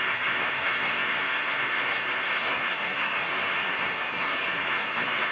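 Steady hiss of a band-pass-filtered, re-amplified recording, with a faint steady whistle-like tone running through it and a single click shortly after the start.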